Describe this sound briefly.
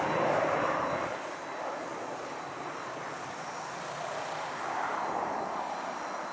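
Boeing 737-200's twin Pratt & Whitney JT8D turbofans at takeoff thrust.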